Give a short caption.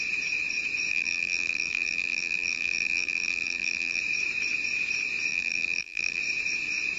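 Night insects chirping steadily: a continuous high trill with a rapid, regular pulsing chirp above it.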